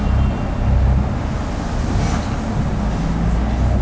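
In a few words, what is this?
traffic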